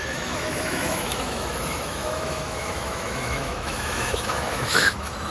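Electric motor of a radio-controlled Traxxas Slash 2WD truck running on asphalt: a faint motor whine over a steady rumble of tyres and outdoor noise, with a brief hiss about five seconds in.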